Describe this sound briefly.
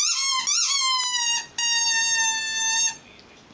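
A plush dog toy's squeaker squeaked over and over as a Samoyed chews it: rapid runs of high, wavering squeaks, broken by a few short pauses.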